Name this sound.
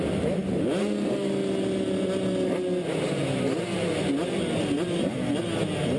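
motorcycle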